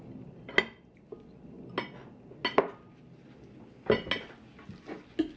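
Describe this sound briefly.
Cutlery clinking and scraping against ceramic plates and glassware while eating, in irregular sharp clicks and taps.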